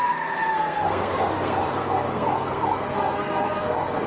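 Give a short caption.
A vehicle siren wailing in slow rising and falling sweeps over a steady low engine hum.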